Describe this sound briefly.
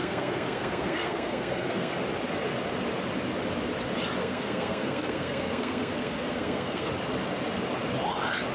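Steady rushing of a flowing forest stream.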